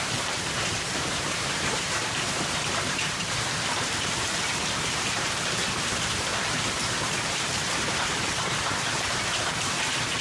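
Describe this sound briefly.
Heavy hail falling: a dense, steady pelting of hailstones on the ground, with many sharp ticks from individual stones striking hard surfaces.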